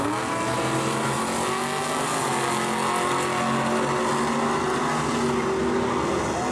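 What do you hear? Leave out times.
Drag-racing muscle car engines.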